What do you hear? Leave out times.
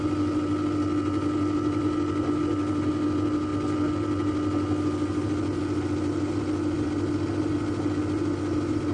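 Panasonic 1/2 PK split air conditioner's outdoor unit running during R22 refrigerant charging: a steady low compressor hum.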